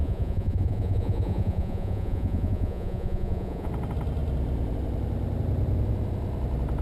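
Low, dull outdoor rumble from a GoPro's built-in microphone, slowed down along with the slow-motion footage, which gives it an eerie, murky drone. A few faint clicking sounds come about halfway through and again near the end.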